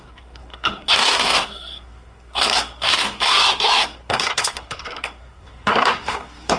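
Cordless impact wrench running in several short rattling bursts as it zips the nuts off the steering U-joint's five-sixteenths bolts.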